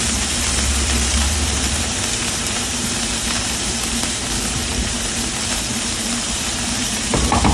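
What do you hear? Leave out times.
Smash burger patties and sliced onions frying on a hot flat-top griddle, a steady sizzle.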